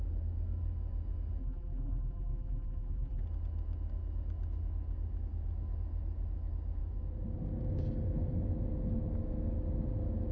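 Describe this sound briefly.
Running sound inside a Renfe Feve two-car diesel multiple unit on narrow-gauge track: a steady low rumble of engine and wheels.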